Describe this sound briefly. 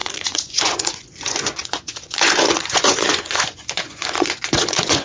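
Foil wrapper of a hockey trading-card pack being torn open and crinkled by hand.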